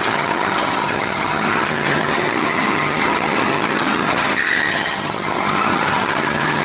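Small DF-180A portable water-well drilling rig running on test, a steady mechanical hum and rattle, with a single metallic clank and brief ring about halfway through.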